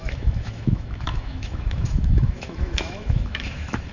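Sharp knocks of a tennis ball being struck and bouncing on a hard court, over an uneven low rumble of wind buffeting the microphone, with voices in the background.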